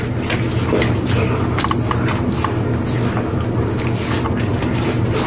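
Hands rubbing an aftershave splash into wet skin of the face and scalp: faint wet rubbing with many small scattered pats and clicks.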